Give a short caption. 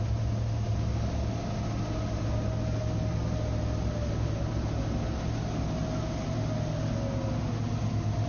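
Engine of a wooden Chris-Craft inboard boat running steadily at cruising speed, a constant low hum with a thin steady whine above it, over the hiss of water churning in the wake.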